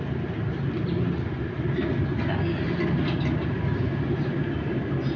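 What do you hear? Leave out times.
Steady low rumble.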